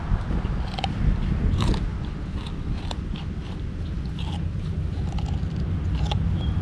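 A cocker spaniel chewing a raw carrot: a run of irregular, sharp crunches as its teeth bite through the carrot.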